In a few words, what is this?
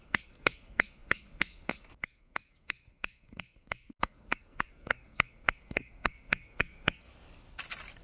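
machete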